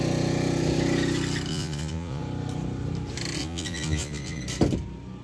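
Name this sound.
engine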